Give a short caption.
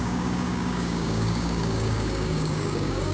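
Mahindra Bhoomiputra tractor's diesel engine running steadily while the freshly serviced clutch is tried through the gears.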